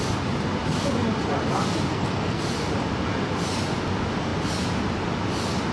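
Steady room noise, a low rumble with hiss, swelling softly about once a second, with faint voices underneath.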